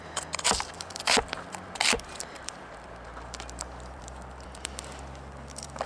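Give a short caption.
Blade of a Cold Steel Viking battle axe, held by its head, chopping an onion on a plastic cutting board.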